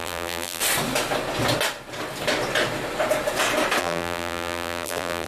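Handling noise: irregular clicks, light knocks and rustling as parts are moved about and fitted.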